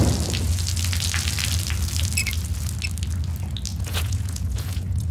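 Water from a shower spattering and dripping onto a wet concrete floor, the splashing thinning out over the seconds, over a low steady hum.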